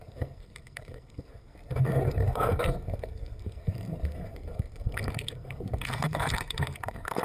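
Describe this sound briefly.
Muffled underwater sound picked up by a GoPro in its waterproof housing: water sloshing and gurgling.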